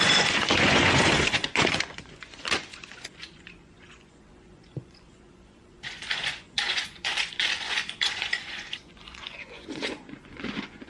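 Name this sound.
eating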